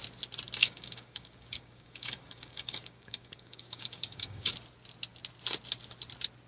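Small plastic toy baggie crinkling in the hands as it is opened, a run of irregular light crackles.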